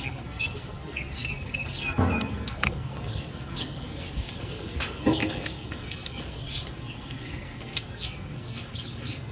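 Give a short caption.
Small birds chirping: many quick, high, falling calls one after another.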